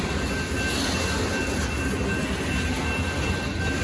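Freight train's covered hopper cars rolling past at a grade crossing: a steady rumble and clatter of steel wheels on the rails. A high, repeating ding from the crossing's warning bell rings faintly over it.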